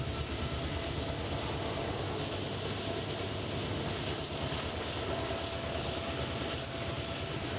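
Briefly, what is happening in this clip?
Norfolk Southern diesel locomotives hauling an intermodal freight train around a curve: a loud, steady rumble of engines and rolling wheels with a steady high whine on top.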